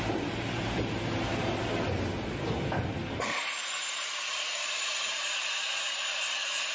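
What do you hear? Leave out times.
Doosan HM-1250 horizontal machining center running, with a steady low motor and pump hum as its spindle head moves between positions.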